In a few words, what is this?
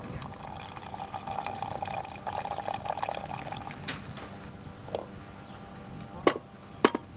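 pouring liquid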